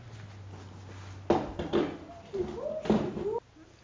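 Plastic truck door trim panel being handled and moved away from the door: a few sharp knocks and scrapes, starting about one and a half seconds in.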